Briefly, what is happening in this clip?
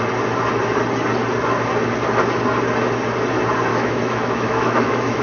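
Dishwasher running: a steady low hum under a constant rushing noise.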